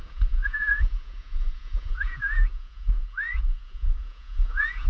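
Four short whistled notes, most of them rising, spaced about a second apart, over a low rumble.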